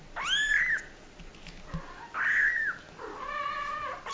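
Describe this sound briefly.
Newborn kittens crying for their mother.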